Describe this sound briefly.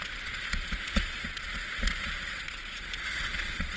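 Snow hissing steadily under a rider carving down through deep powder, swelling and fading with the turns, with wind buffeting the helmet-camera microphone in low rumbling gusts.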